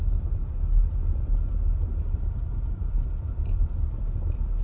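Car cabin interior while driving slowly on a dirt road: a steady low rumble of the engine and tyres, with a few faint ticks.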